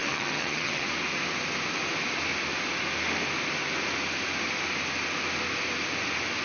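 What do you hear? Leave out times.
Amphibious excavator's diesel engine running steadily under work as the long-reach arm swings and digs: a constant low hum under an even hiss.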